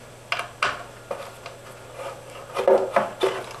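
Small clicks, taps and scrapes of a small wrench and loose screws being handled on a guitar's backplate, as a backplate screw is set aside and the wrench is fitted into the next screw to loosen it. The sharpest click comes about three seconds in.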